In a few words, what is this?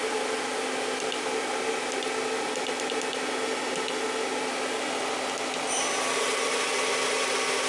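milling machine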